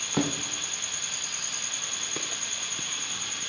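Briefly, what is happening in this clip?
Spice paste frying gently in a wok: a steady low hiss with a few faint pops, over a constant high-pitched whine.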